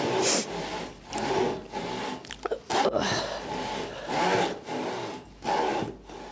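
Wooden-framed bow saw cutting across a freshly felled log, its toothed blade rasping through the wood in steady back-and-forth strokes.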